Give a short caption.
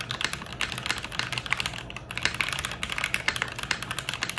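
Continuous two-handed typing on a custom tenkeyless mechanical keyboard: lubed SP-Star Meteor White switches on 65 g springs, in a POM plate with o-ring gasket mounting and Drop DCX keycaps. The keystrokes come in a dense run of clacks with a few brief pauses.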